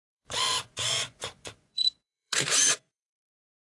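Camera operating sounds from a photography-channel intro: two short mechanical bursts, two small clicks, a brief high-pitched beep about two seconds in, then a final shutter-like burst.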